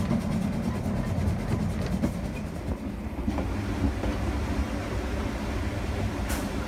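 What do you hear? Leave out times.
Narrow-gauge steam train running, with a steady rumble and clatter of wheels on the rails.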